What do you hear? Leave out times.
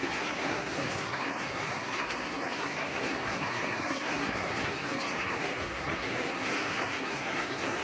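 Hailstorm: heavy rain and hail pouring down onto leaves and ground, a loud steady rush.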